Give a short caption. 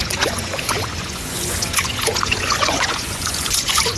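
Stand-up paddleboard paddle strokes in calm water: the blade dipping in and pulling through, with small splashes and water trickling and dripping off the blade, over a low steady rumble.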